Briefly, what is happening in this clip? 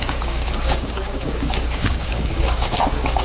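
Standard poodle puppies suckling from their mother: a run of irregular wet smacking and clicking sounds, over a steady low hum.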